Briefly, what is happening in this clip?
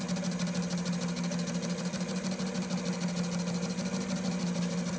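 Scattered small clicks and knocks of the work being set in the four-jaw chuck.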